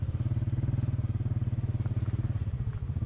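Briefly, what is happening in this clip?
Small motorcycle engine running under way, its exhaust pulsing rapidly.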